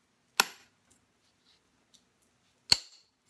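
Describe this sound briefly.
Punch notching a stone flake.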